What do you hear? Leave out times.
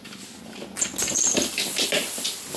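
A kitten's paws and claws scrabbling on a wooden floor as it pounces on and wrestles a toy mouse on a string.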